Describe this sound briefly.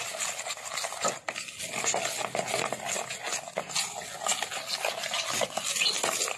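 Metal spoon stirring a thick, wet spice paste in a bowl, with irregular clinks and scrapes of the spoon against the bowl's sides.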